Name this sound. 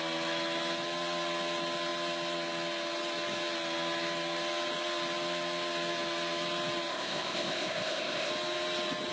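tree trimmer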